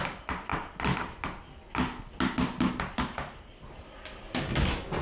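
Chopped cucumber being tipped and shaken off a plastic cutting board into a plastic bowl. It makes a run of quick, irregular taps and knocks as the pieces drop in, with a louder cluster near the end.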